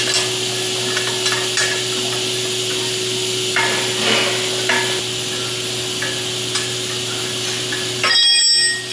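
Light metallic clinks and knocks from handling the steel plates and columns of a bolted hydraulic-press frame, with a louder clatter of metal that rings briefly about eight and a half seconds in. A steady low hum runs underneath.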